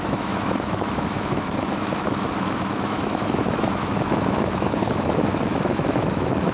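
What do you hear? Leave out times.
Highway traffic noise while travelling at speed alongside motorcycles.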